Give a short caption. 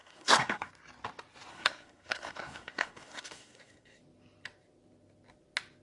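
A Pez dispenser's blister pack being pried apart by hand: bursts of crinkling and tearing of the clear plastic shell and card backing, with sharp clicks and knocks.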